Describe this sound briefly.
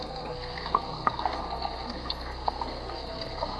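Aquarium water trickling and bubbling, with scattered small clicks and splashy bursts over a steady hiss.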